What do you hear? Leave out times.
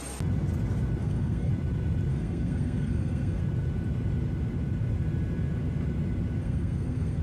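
Airliner cabin noise in flight.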